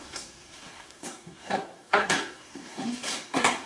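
Empty yellow plastic jerrycans being handled and shifted, giving a series of short, irregular hollow knocks and clatters.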